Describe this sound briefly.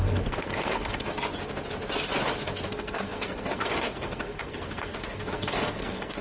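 Stripped-down Epson L120 inkjet printer running and feeding a sheet of paper, its exposed gears and mechanism clicking and knocking.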